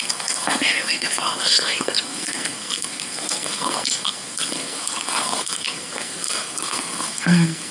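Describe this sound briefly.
Bubble gum being chewed close to the microphone.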